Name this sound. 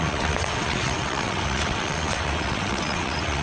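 car engine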